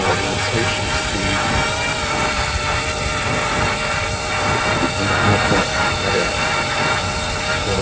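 Parrot Bebop 2 quadcopter in flight, its four brushless motors and propellers giving a steady whine of several held tones, with wind rumbling on the microphone.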